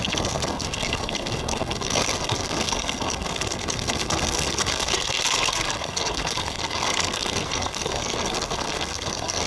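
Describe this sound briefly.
Titus FTM mountain bike rolling fast over a rough forest dirt trail: steady rush of tyre and wind noise with frequent rattles and knocks as the bike jolts over the ground.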